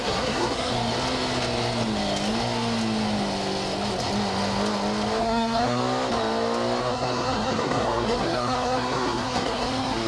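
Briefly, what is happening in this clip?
Fiat 131 rally car engine heard from inside the cockpit, driven hard: the revs climb and drop again and again as the driver works through the gears, over steady road and tyre noise.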